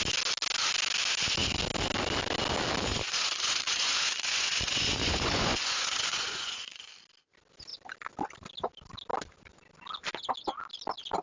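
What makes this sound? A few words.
angle grinder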